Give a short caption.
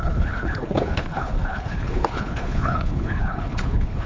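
A dense, unbroken chorus of snow goose calls: many high, yelping honks overlapping one another, over a steady low rumble.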